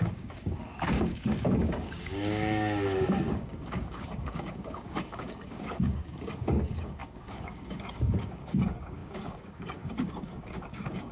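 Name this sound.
calf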